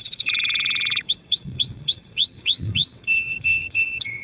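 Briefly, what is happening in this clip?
Domestic canary singing a string of trills: a buzzy trill.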